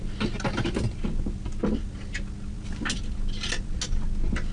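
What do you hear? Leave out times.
Irregular small clicks, taps and metallic clinks of a bi-xenon projector's metal bracket being handled and seated in a plastic headlight housing.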